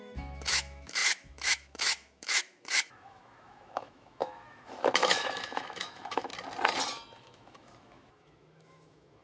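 Crisp fried waffle-cut potato chips crackling as they are handled by hand, about six sharp crunches roughly two a second. Then a dense rattle for about two seconds as a batch of chips is poured into a stainless steel pot.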